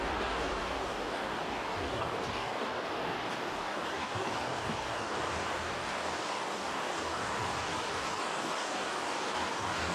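Shallow rocky stream rushing steadily over stones close by.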